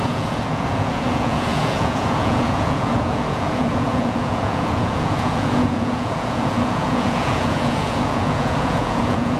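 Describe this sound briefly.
Running noise inside an Alstom NS-93 rubber-tyred metro train in motion: a steady rumble with a constant hum underneath.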